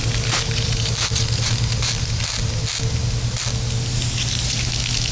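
Air leaking from a tire through a failed Flex Seal plug and bubbling up through soapy water: soap bubbles crackling and popping at irregular moments, over a steady low hum. The bubbling is the sign that the cured Flex Seal, softer than the tire rubber, cannot hold the pressure.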